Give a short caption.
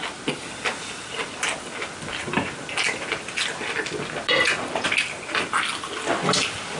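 Close-up sounds of biting and chewing sweet-and-sour fried pork (tangsuyuk), with many short wet clicks and crackles and occasional sharper clicks.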